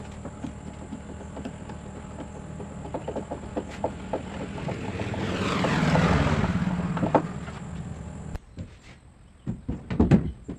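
A passing engine swells and fades about five and a half to six and a half seconds in, over a steady hum and light clicks of a hand screwdriver working into a plywood deck. After a cut, a few sharp wooden knocks as plywood strips are set in place.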